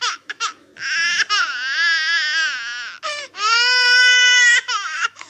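A baby crying: a few quick sobs, then a long wavering wail, then a second long wail held at a steady pitch, broken by more short sobs before the next wail begins.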